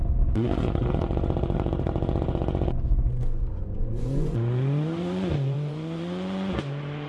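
Mercedes-AMG A45's turbocharged four-cylinder engine held at steady revs on launch control, then launching about half a second in with a harsh, rapid rasp lasting a couple of seconds. Under full throttle the engine pitch then climbs and drops three times as the gearbox upshifts.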